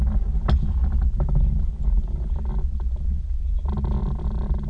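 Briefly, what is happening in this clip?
Microlight trike's rear-mounted pusher engine and propeller running as it taxis.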